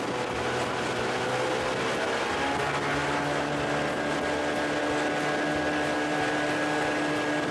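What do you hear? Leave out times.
1993 Evinrude 30 hp two-stroke outboard running under way.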